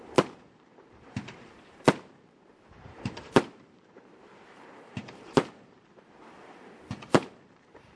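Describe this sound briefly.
Steyrfire Party Power 207 firework battery firing shot after shot.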